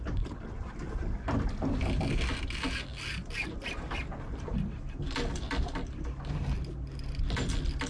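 Fishing rod and reel under heavy load while a big bluefin tuna is fought: irregular clicking and squeaking from the reel and line, in clusters about one and a half, five and seven seconds in. Underneath is the low, steady hum of the boat at rest on the water.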